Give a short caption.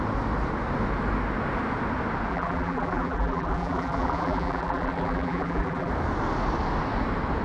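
Traffic on a city street.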